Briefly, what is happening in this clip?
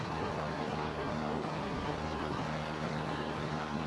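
CGS Hawk ultralight's engine and propeller running steadily in flight: an even drone that holds one pitch, over a constant hiss of air.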